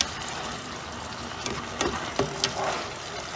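Egg noodles, chicken and vegetables sizzling steadily in a non-stick pan while being tossed with kitchen tongs, the tongs clicking against the pan several times.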